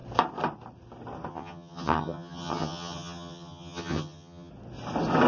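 Plastic action figures being handled and set down: a few separate light knocks and clicks, with a stretch of soft rustling in the middle.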